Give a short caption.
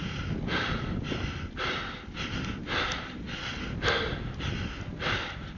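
A cyclist breathing hard and rhythmically while climbing a steep hill, gasping out breath after breath at an even pace: he is labouring near his limit.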